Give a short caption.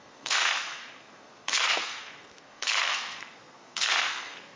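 Gunshots.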